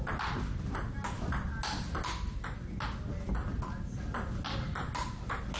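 Table tennis ball clicking off the bats and the table in a rally, a sharp tick about three times a second.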